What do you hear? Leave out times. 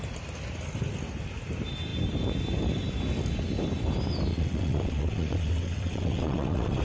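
Busy street traffic.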